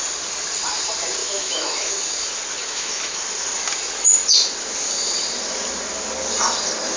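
Steady chirring of insects, with a couple of short high chirps about four seconds in, one falling in pitch.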